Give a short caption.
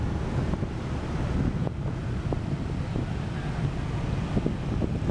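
Wind noise on the microphone of a camera carried on a moving scooter, over the steady sound of motorbike and car traffic.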